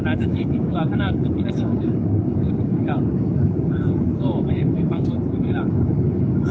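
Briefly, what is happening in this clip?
Airliner cabin noise: a steady low roar of engines and rushing air, with passengers' voices talking faintly over it.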